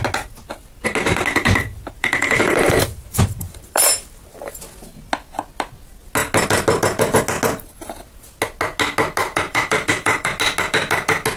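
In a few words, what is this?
mallet and chisel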